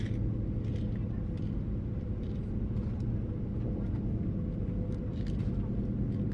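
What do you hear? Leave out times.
Passenger train in motion heard from inside the carriage: a steady low rumble with a faint constant hum, and scattered short clicks and rattles.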